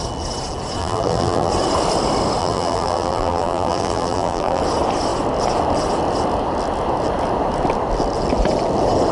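Ocean surf washing in and out around the water's edge, swelling in waves, with a few light clicks.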